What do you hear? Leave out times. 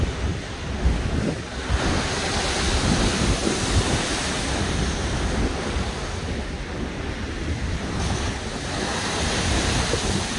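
Storm waves crashing over the promenade railing.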